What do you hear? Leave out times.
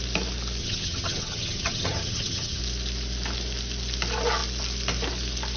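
Green beans and diced sausage sizzling in oil in a nonstick skillet as they are stirred with a plastic spatula. Scattered scrapes and taps of the spatula against the pan come through.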